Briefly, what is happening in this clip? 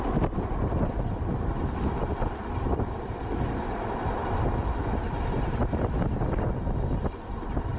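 Wind buffeting the microphone of a moving e-bike over its tyre and road noise: a steady, loud rumble.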